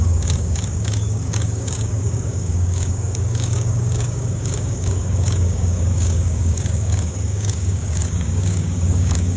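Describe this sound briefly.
Steady high-pitched insect chorus with irregular dry rasping clicks, over a steady low rumble.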